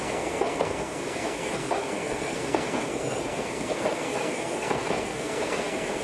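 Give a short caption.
Ichibata Electric Railway 2100-series electric train heard from inside the car while running: a steady rumble of wheels on rails and running gear.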